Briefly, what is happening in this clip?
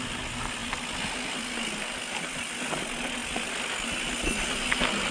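Mountain bike rolling down a rocky dirt trail: a steady hiss of tyre noise with the frame and parts rattling and clicking over bumps.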